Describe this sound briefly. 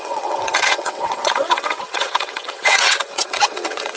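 Steel F-clamps being handled and fitted onto a glued-up wooden box: a scattered series of sharp metal-and-wood clicks and knocks.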